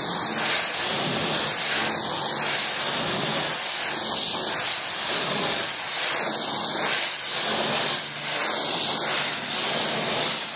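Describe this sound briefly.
Pressure-washer spray hissing steadily against the truck.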